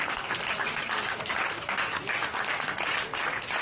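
Audience applauding, with one person's hands clapping close by.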